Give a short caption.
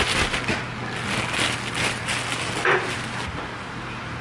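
Plastic bread bag crinkling and rustling in irregular bursts as sliced white bread is handled.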